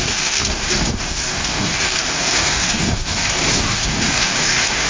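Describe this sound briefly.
John Deere ProGator utility vehicle's engine running while a kerb edger attachment works along the kerb.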